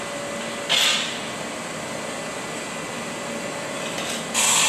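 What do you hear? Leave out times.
A few sharp knocks and clanks as pieces are handled on the workshop floor.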